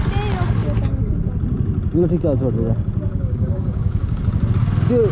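Small scooter engine running at low riding speed, a steady low pulsing drone, with wind on the microphone.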